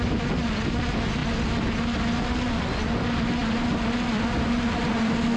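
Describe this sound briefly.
Small drone's motors and propellers buzzing at a steady, slightly wavering pitch, over a loud rushing noise from the air flowing past.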